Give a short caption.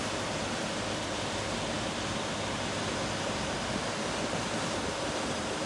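Asphalt paver's diesel engine and spreading gear running steadily: a loud, constant machine noise with a steady hum that does not change.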